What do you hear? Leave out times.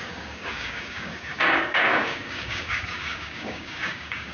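Gravity-feed air spray gun hissing as it sprays paint onto an alloy wheel rim, the air flow pulsing unevenly as the trigger is worked.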